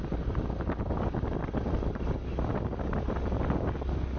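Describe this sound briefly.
Vehicle driving on a rough hill road: engine and road rumble with wind on the microphone.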